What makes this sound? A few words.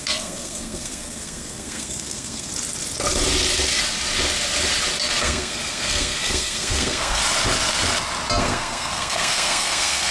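frying onions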